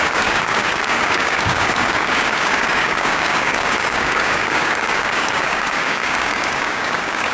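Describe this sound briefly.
Concert audience applauding steadily.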